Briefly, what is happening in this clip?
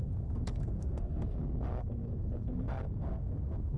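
Loud, steady low rumble of wind buffeting an open microphone, with scattered short clicks and knocks.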